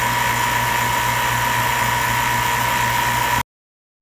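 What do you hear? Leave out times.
Vacuum pump running steadily, pulling vacuum on a glass-jar chamber: an even drone with a thin steady whine and a low hum.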